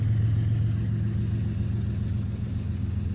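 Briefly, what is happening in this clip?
Freight train passing.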